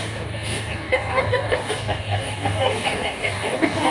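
Birds calling faintly: a string of short, separate calls starting about a second in.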